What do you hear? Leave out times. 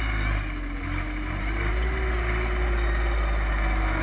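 Tractor diesel engines running and revving up and down under load, with sudden changes from one tractor to the next. Crowd voices underneath.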